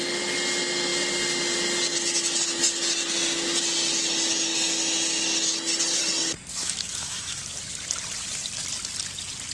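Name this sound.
carpet extractor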